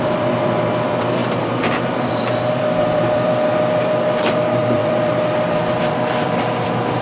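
Steady mechanical hum with a low hiss under it, and a couple of faint clicks about two and four and a half seconds in.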